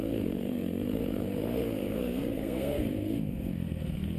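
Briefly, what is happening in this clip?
Motocross bike engine being ridden hard around a dirt track, revving up and dropping back again and again as the rider accelerates and shifts. Heard close up from a camera mounted on the bike, with steady rushing noise underneath.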